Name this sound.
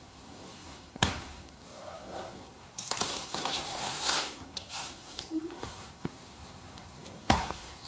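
rolling pin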